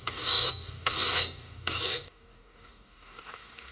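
A hand file rasping across the repaired aluminium cooling fins of a motorcycle cylinder head in repeated back-and-forth strokes, about three in the first two seconds, to dress the welded fins to shape. The filing stops a little after two seconds in.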